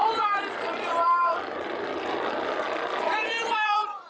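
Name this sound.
rocket explosion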